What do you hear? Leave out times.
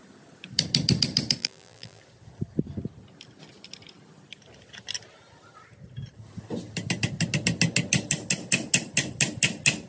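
Restored three-needle sewing machine working.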